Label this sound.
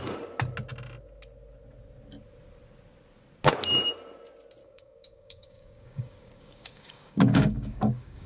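pistol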